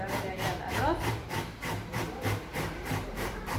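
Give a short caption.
Carrot being grated on a metal box grater.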